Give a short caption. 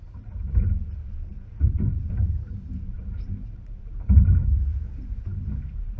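Small boat's hull being slapped by choppy sea while it drifts, with wind buffeting the microphone.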